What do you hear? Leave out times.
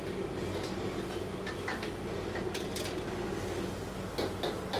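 Commercial gas wok burner running with a steady rush under oil frying in the wok.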